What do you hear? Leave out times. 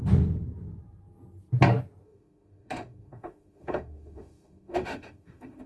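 Clicks and clunks from the exposed needle-bar and hook mechanism of a portable embroidery machine being worked by hand: about a dozen irregular sharp knocks.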